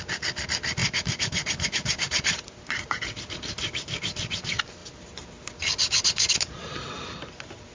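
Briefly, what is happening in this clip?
Deburring a milled 1018 steel block by hand: a tool rubbed quickly back and forth along the edge, scraping in several runs of rapid strokes with short pauses between them.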